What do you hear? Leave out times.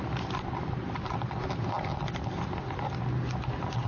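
Street traffic noise.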